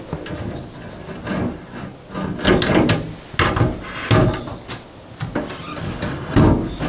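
A metal box being handled and shifted against a wooden plank wall: a handful of sharp knocks and clatters, the loudest near the end.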